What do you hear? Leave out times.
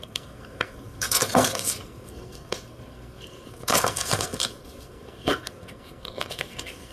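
Foil wrapper on a chocolate surprise egg crinkling and tearing in short bursts, with a few sharp clicks and snaps as the plastic toy capsule inside is handled and pulled open.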